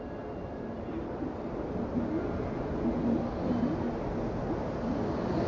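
Passenger train pulling into a station platform: a steady rumble of rolling coaches that grows a little louder, with a brief hiss near the end.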